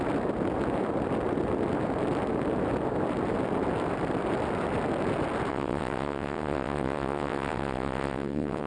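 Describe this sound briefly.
Steady rushing noise of wind and the electric pusher motor and propeller of a TBS Caipirinha flying wing in flight, heard through its onboard camera's microphone.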